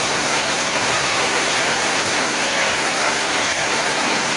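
Torrential rain drumming on a tin roof, a dense, steady hiss with no break.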